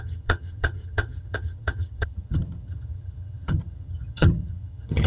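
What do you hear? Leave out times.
Workshop handling noise as a fold-down seat and its metal brackets are fitted in the back of a Land Rover Defender.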